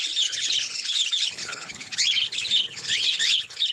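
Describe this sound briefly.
Aviary flock of budgerigars and cockatiels chattering in a dense stream of quick chirps, with wings fluttering as birds flit between perches.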